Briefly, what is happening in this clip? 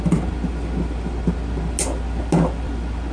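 Small sharp clicks of metal parts and pliers being handled at a phonograph motor shaft while a thin washer is fitted onto it, three clicks louder than the rest.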